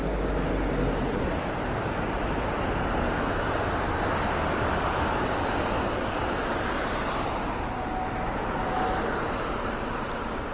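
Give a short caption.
City road traffic on a wet street.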